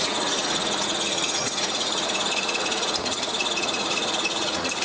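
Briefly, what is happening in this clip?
Rotary capping machine on a PET-bottle filling and capping line running: a steady mechanical clatter and hum with scattered light clicks.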